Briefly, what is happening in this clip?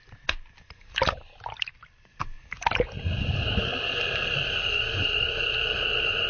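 Remora Solo battery-powered underwater rotary hull brush running steadily against a boat hull, a steady whine heard through the water.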